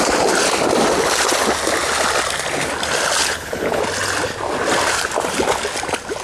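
Feet wading through shallow floodwater: irregular sloshing and splashing steps mixed with the swish of dry weed stems brushing past, louder in the first half.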